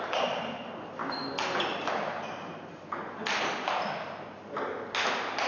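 Table tennis rally: sharp clicks of the celluloid ball off the bats and the table, roughly two to three a second and irregular, each with a short ping that echoes in the hall. The forehand bat carries Palio AK47 Red rubber, driving topspins and smashes against chopped returns.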